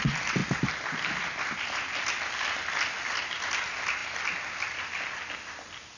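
Audience applause, heard at a distance, dying away near the end, with a few dull thumps in the first second.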